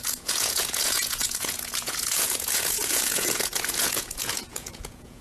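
Clear plastic wrapper crinkling and tearing as a stack of baseball cards is unwrapped by hand, dying away about four and a half seconds in.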